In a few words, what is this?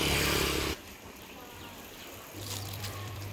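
market ambience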